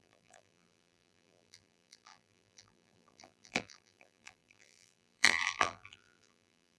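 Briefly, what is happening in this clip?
Small clicks and taps of a screwdriver and small plastic and metal parts being handled and set down on a hard tabletop.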